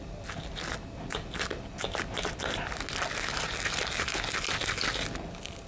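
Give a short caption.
Fluffy slime being stirred with a plastic spoon in a plastic bowl just after the activator has gone in, making sticky clicks and crackles as it thickens.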